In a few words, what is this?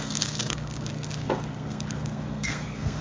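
fried fish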